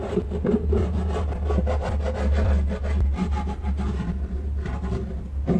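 Squeezable plastic bottle of liquid silicone glue being pressed and dragged with its nozzle along a cardboard edge, giving irregular rubbing and small crackles, with a few sharper clicks about half a second in and near the end.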